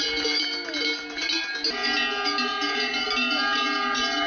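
Many cowbells ringing at once, shaken by a crowd of spectators along a ski-mountaineering race course, with shouts mixed in.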